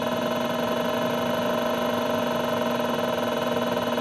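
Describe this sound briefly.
Seagate ST-251-1 5.25-inch hard drive spinning up.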